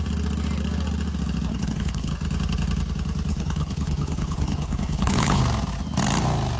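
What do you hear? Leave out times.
V-twin cruiser motorcycle with heat-wrapped aftermarket exhaust and slash-cut mufflers idling just after starting.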